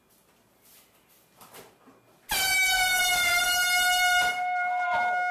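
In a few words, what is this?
air horn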